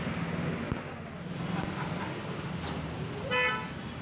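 Steady road-traffic noise with a low engine hum. A vehicle horn gives one short, loud toot near the end, and two sharp clicks come earlier.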